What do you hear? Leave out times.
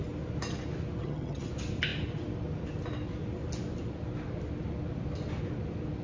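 Crab being eaten by hand.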